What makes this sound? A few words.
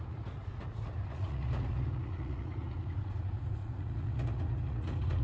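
truck engine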